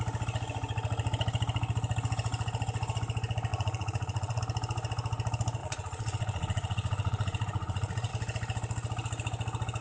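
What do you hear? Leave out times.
Kubota two-wheel hand tractor's single-cylinder diesel engine running steadily under load as it drags a levelling board through a flooded paddy, slowly growing fainter as it moves away.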